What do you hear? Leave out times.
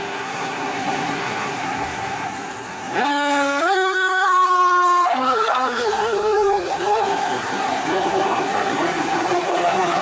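Fire engine's engine pulling away, growing louder.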